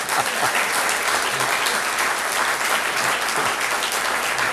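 Audience applauding steadily, a dense even clapping that holds without a break.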